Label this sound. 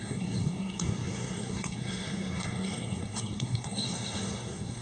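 hook remover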